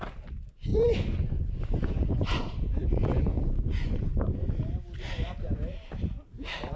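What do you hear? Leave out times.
A runner's hard, panting breaths and steps on rock while scrambling up a steep rocky ridge.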